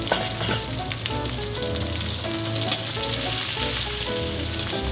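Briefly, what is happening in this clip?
Sliced garlic and shallots sizzling in hot oil in an aluminium wok, starting the moment they go in, with spring onions added.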